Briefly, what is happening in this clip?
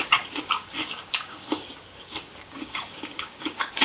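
Close-miked chewing of food, with wet mouth sounds and many short, sharp clicks.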